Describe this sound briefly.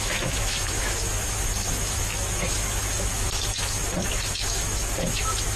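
Hands kneading and squeezing a moist mash of potato, egg and ham in a plastic bowl.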